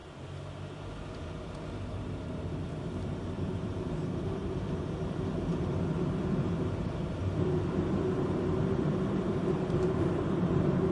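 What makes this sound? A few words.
car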